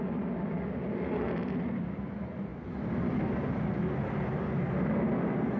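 Loud, steady engine noise of an airplane in flight, dipping briefly about two and a half seconds in.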